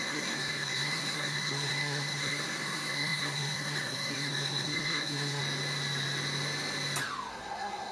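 Electric food processor motor running steadily with a high whine while chopping köfte mixture. About six and a half seconds in it is switched off and its pitch drops quickly as it winds down.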